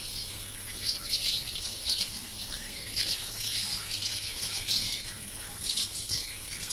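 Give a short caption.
Dawn chorus of many small birds chirping and twittering densely and continuously, over a steady high-pitched hiss.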